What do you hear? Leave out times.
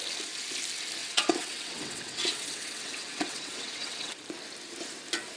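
Food dropped into hot oil in a pan.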